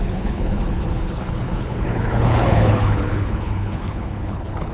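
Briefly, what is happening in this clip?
Highway traffic and wind on the microphone.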